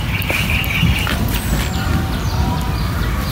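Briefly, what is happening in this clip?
Outdoor ambience with birds chirping.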